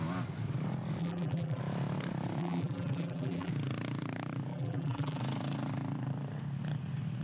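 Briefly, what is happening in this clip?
Engines of off-road race vehicles running and revving, loud throughout, with the pitch shifting as they work.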